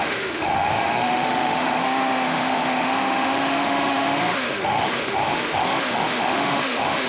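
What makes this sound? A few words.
chainsaw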